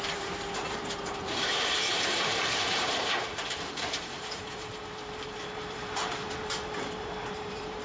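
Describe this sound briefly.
Dump trailer's hydraulic pump whining steadily as the bed is raised to tip a load of scrap.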